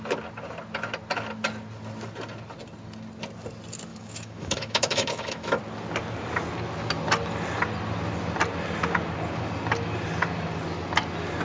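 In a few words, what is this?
metal clinking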